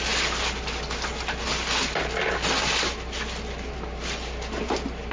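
Tissue paper rustling in a cardboard subscription box as items are handled, with one sharp click about two seconds in and a few softer clicks near the end.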